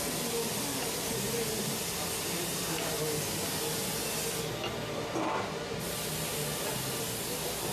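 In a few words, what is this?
room noise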